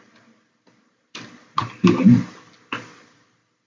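A few separate taps on computer keyboard keys, starting about one and a half seconds in; the loudest and deepest comes just after the two-second mark.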